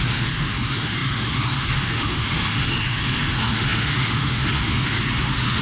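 Laser cleaning of a baking oven tray: a steady hiss with a low hum underneath as the laser head ablates the baked-on surface.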